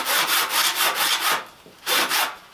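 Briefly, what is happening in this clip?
Hand saw cutting across a wooden board, fast back-and-forth strokes in several runs broken by short pauses.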